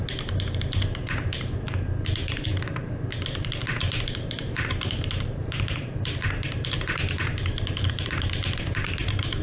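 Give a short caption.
Ozma60 aluminium 60% top-mount mechanical keyboard being typed on steadily, a fast, continuous run of key clacks with only brief pauses.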